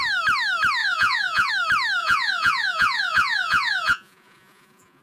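Dorne & Margolin DMELT-8.1 emergency locator transmitter's audio modulation tone, played through a small loudspeaker wired to the board: a falling whistle repeated about three and a half times a second. This is the swept-tone ELT signal a receiver would hear. It cuts off suddenly near the end.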